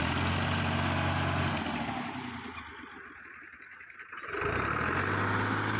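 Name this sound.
tractor engine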